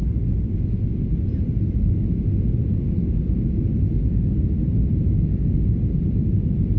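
Steady cabin noise inside a Boeing 737-800: a low, even rumble of its CFM56 turbofan engines and the airflow over the fuselage, heard on approach with the flaps extended.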